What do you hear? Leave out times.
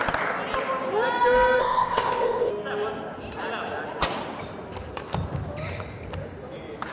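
Badminton rally.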